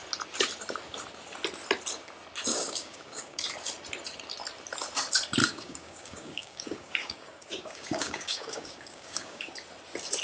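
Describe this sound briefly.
Golden retriever puppies suckling at their mother, giving a run of irregular wet smacking and clicking sounds.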